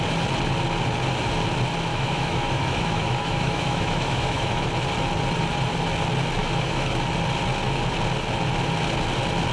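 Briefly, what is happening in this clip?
Skater 368 Supercat offshore racing catamaran's engines running flat out at race speed, heard from inside its enclosed cockpit: a loud, steady drone that barely changes.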